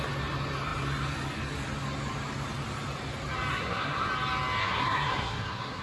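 HO scale model diesel locomotive's onboard sound playing a steady low engine rumble. From about halfway through to near the end, a sustained multi-note horn sounds over it.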